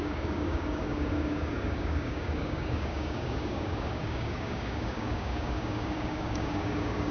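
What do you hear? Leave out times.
Steady rush of air with a low rumble, the sound of a spray booth's ventilation and a compressed-air spray gun.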